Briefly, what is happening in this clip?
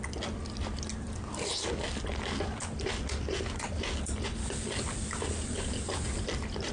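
Close-miked crunching and chewing of pani puri: crisp, hollow, water-filled puri shells cracking in the mouth and being chewed.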